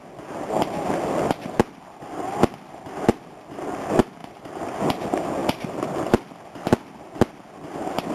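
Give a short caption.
Night Star Total Eclipse firework barrage firing.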